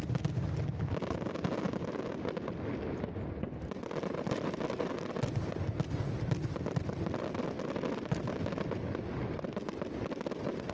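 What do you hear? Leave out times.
Fireworks display: aerial shells launched and bursting in rapid, continuous succession, booms mixed with crackle.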